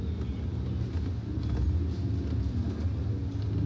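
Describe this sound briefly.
Scania K230UB bus's diesel engine, a 9-litre five-cylinder, running steadily under way, heard from inside the passenger cabin with low rumble.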